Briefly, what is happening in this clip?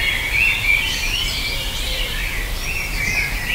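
Dawn chorus of garden songbirds: many birds singing at once in a continuous, overlapping tangle of chirps, warbles and trills, over a steady low background hum.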